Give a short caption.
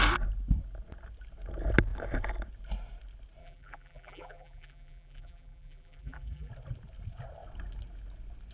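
Underwater noise heard through a camera housing during a breath-hold spearfishing dive.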